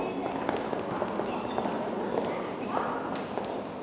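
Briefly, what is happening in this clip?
Murmur of a crowd of children and adults, with scattered footsteps and sharp heel clicks on a wooden floor.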